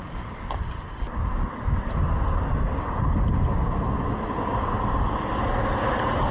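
Wind buffeting the microphone: a noisy low rumble that grows louder about one and a half seconds in.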